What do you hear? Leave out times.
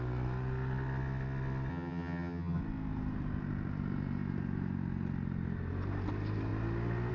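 A Kuba Blueberry 50cc scooter's engine running through an aftermarket Akrapovic exhaust while riding.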